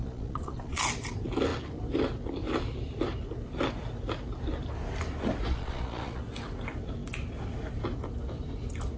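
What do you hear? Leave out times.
Close-miked eating sounds: biting, crunching and chewing of loaded nachos, with many small wet clicks throughout.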